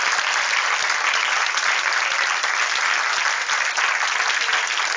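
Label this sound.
audience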